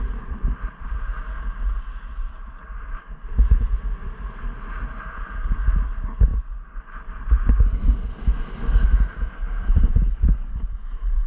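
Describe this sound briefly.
Skis scraping and hissing over firm, tracked snow during a downhill run, with wind rumbling on the microphone and occasional knocks as the skis ride over bumps.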